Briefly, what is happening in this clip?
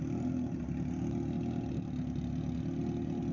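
Suzuki Katana drag bike's inline-four engine running at low revs.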